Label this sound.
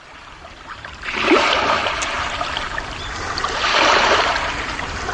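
water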